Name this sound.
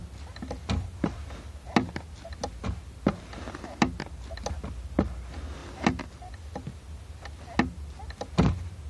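clutch pedal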